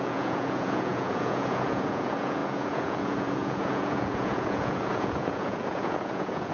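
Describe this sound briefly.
Three Evinrude 300 two-stroke V6 outboard motors running hard under the heavy load of towing a long line of water skiers, with rushing wake water and wind buffeting the microphone.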